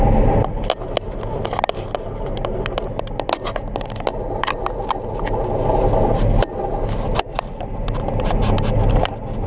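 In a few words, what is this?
combine harvester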